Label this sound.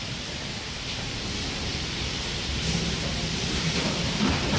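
spoon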